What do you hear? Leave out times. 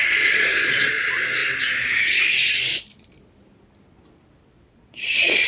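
Budgerigar chattering and warbling in two long stretches.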